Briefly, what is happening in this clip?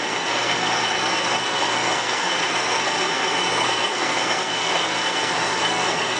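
Metal lathe drilling aluminum, the drill throwing long ribbon chips with an uneven scraping rattle over the machine's hum.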